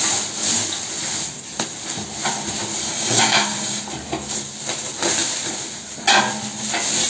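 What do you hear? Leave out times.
Rustling of a plastic rubbish bag and nylon jackets as they are tipped out of a wet-and-dry vacuum cleaner's drum into the bag.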